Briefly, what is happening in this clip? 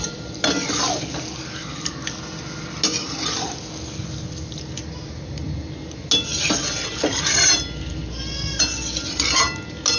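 Metal spatula scraping and tapping against a steel wok as Bombay duck fish is gently stirred through frying masala, over a low sizzle.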